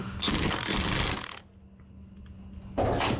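Cordless impact wrench hammering for about a second as it runs a harness bar mounting bolt tight.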